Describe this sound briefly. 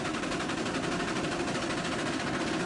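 Antique steam traction engine running steadily under belt load, its exhaust chuffing in rapid beats.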